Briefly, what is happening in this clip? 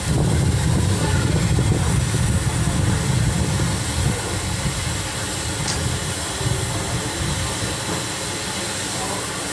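Narrow-gauge steam train running with a steady low rumble.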